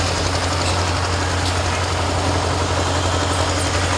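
A pause in the talk with only a faint, steady low hum and light background hiss, typical of an amplified public-address system left open between words.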